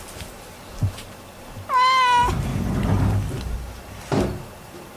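A house cat meows once, a short call about two seconds in that holds a steady pitch. A low rumbling noise follows, then a sharp thump just after four seconds in, the loudest sound.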